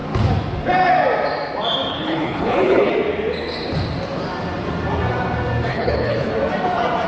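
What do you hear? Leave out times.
A volleyball being hit during a rally in a large gym hall.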